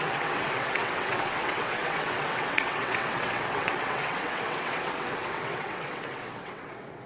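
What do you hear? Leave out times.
Sustained applause from the large assembly of parliamentarians.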